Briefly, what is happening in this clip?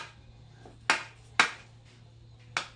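Metal cutlery tapping and clinking against ceramic bowls.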